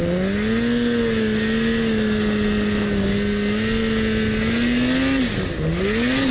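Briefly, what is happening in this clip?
Two-stroke snowmobile engine held at high revs while the sled ploughs through deep powder.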